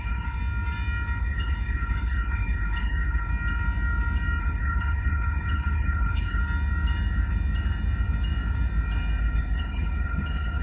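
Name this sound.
crossing bell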